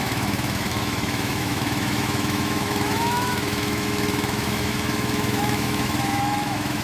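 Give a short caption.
Power tiller's single-cylinder diesel engine running steadily and loudly while hauling a trolley heavily loaded with paddy straw.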